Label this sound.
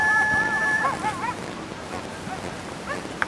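animal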